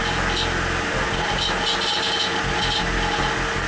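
Steady low hum and hiss of computers running, with a few faint ticks, while the laptop boots Windows XP.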